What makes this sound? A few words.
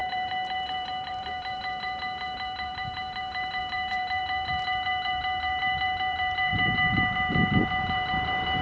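crossing bell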